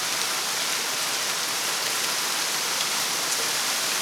Soundscapes > Nature
Raleigh Forest Rain
Nothing but the sounds of rain hitting the leaves of the tall trees. Recorded from a crawlspace, keeping my recorder safe from the heavy rain outside, facing the forest. No thunder, just rain. Cut to loop, for any sort of application. Recorded on a Tascam DR-100mkii, processed in Pro Tools.
raleigh, soundscape, rain, ambient, nature, ambiance, raining, forest, field-recording, rainstorm